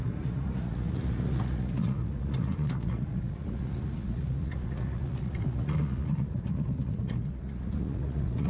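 Wind buffeting the microphone over the wash of the sea past a sailboat's stern, with scattered light knocks and clicks from the Cape Horn servo-pendulum self-steering gear as its pendulum blade is disconnected and lifted out of the water.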